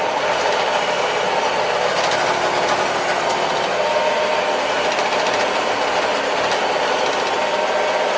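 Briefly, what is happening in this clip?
Kubota 75-horsepower tractor running steadily under load while its rotary tiller works the soil, heard from inside the cab: a constant drone with a steady whine.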